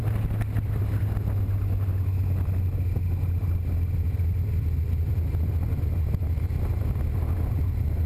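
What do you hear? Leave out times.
A motor vehicle on the move: a steady low engine drone with road and wind noise.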